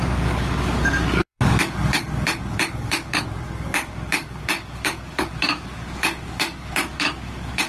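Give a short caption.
Hammer blows on red-hot rebar at a blacksmith's anvil.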